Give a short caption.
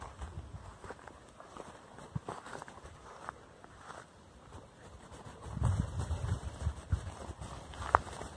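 Weimaraner puppies and an adult Weimaraner moving and scuffling in dry grass close to the microphone: scattered rustles, light footfalls and clicks, with stretches of low rumbling bumps from the microphone being jostled.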